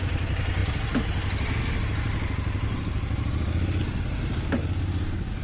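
Royal Enfield Classic 500's air-cooled single-cylinder engine idling steadily with a low, even thump.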